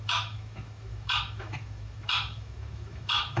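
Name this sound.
ticking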